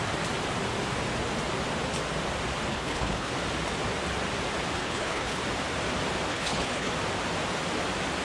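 Steady rush of falling water from the cave's underground waterfalls, with a couple of faint clicks.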